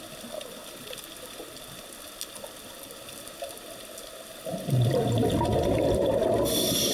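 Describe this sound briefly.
Scuba diver breathing through a regulator underwater: short hissing inhalations alternating with longer bubbling rumbles of exhaled air, several breaths in a row.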